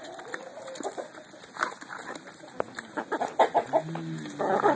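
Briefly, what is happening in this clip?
A flock of brown laying hens pecking at cabbage and vegetable scraps in a wooden trough, making many quick pecking taps.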